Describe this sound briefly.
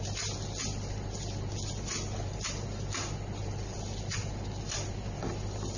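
Kitchen knife chopping fresh herbs on a plastic cutting board.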